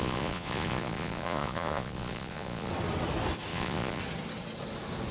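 Carpet cleaning wand of a truck-mounted hot water extraction machine sucking air and water as it is drawn across the carpet: a steady rushing suction noise, with two brief louder surges about one and a half seconds in.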